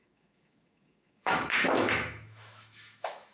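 Pool shot with a Fury cue: the cue tip strikes the cue ball about a second in, followed at once by a sharp ball-on-ball click. The object ball then rattles into a pocket and rolls away with a low rumble, and another knock of the balls comes near the end.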